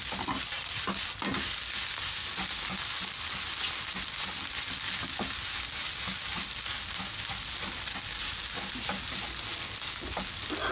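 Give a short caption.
Fried rice with sliced sausage, onion and green pepper sizzling in a frying pan as a wooden spatula stirs and scrapes through it, with scattered sharp taps and knocks of the spatula against the pan.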